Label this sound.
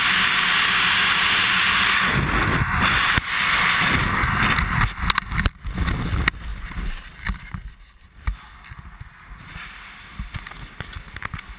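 wind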